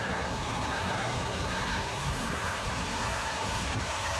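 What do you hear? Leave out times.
Snow-plow truck and wheel loader running.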